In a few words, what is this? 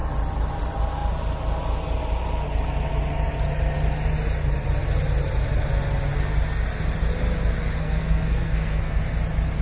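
diesel engine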